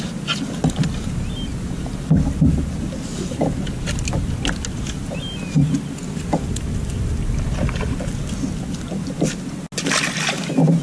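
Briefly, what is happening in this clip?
Water lapping against a Hobie Outback fishing kayak's plastic hull, under a steady low rumble, with many scattered sharp knocks and clicks from gear and rod handling on the hull.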